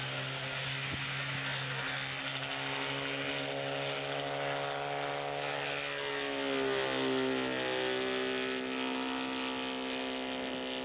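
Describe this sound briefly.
A light autogyro's small piston engine running steadily in flight, heard from the ground.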